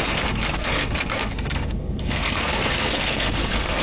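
Plastic takeout carrier bag rustling and crinkling as hands dig through it, with a brief lull about two seconds in.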